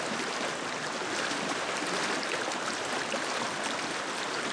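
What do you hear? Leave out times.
Shallow river water rushing over a rocky riffle around an inflatable raft: a steady rush of moving water, swelling a little now and then.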